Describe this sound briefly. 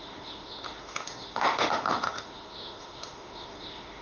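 Clear plastic tub of wax melts being handled and its lid pried open.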